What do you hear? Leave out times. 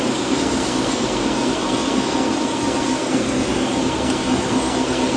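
Steady mechanical hum: a low drone with a fainter higher tone above it, over a hiss.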